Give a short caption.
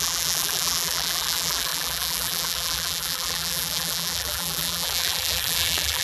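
Raw meat and onions sizzling in hot oil in an aluminium karahi while being stirred with a metal slotted spoon, with a few sharp clinks of the spoon against the pan.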